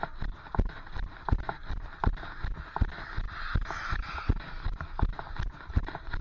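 Running footsteps on a wet, gritty asphalt road shoulder, an even beat of a little under three strides a second, heard through a chest-mounted camera. About halfway through, a car passes close by with the hiss of tyres on wet pavement.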